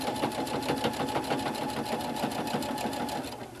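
Electric sewing machine running at speed, stitching a zigzag seam through layered cuddle fabric: a steady motor hum with a rapid, even clicking of the needle. It stops about three and a half seconds in.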